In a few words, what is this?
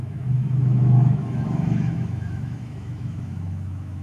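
vehicle engine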